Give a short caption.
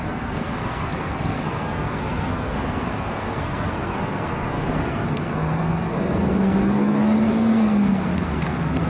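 Motor vehicle engine running with steady road noise, the engine hum shifting in pitch.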